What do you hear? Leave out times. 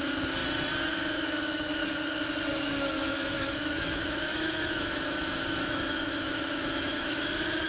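GEPRC CineBot30 3-inch ducted cinewhoop's motors and propellers whining steadily in flight, the pitch drifting up and down with throttle.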